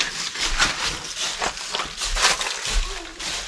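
Footsteps crunching through a thick layer of dry fallen leaves, several uneven steps in quick succession.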